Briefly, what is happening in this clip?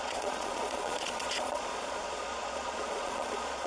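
Steady low hiss of room noise.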